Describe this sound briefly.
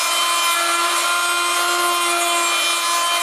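High-speed rotary tool on a homemade copy router, whining steadily while its bit cuts a slowly turning wooden lure blank, with a rasping cutting noise over the tone.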